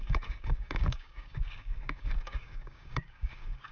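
Sneakers running on plastic dek hockey tiles and hockey sticks clacking on the surface: a quick, irregular string of sharp clicks, the sharpest about two and a half seconds in.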